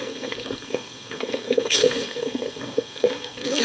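Sipping a drink through a straw from a paper cup: a short slurp about two seconds in, and more sucking beginning near the end, with near quiet between.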